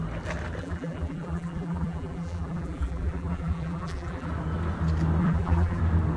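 Low rumble of vehicle traffic with an engine's steady hum, growing louder in the last couple of seconds as a vehicle comes closer.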